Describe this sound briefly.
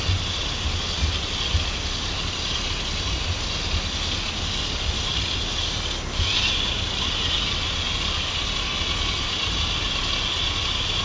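Small electric motor of a LEGO Boost train running steadily as the train rolls along plastic track, with irregular soft knocks from the wheels.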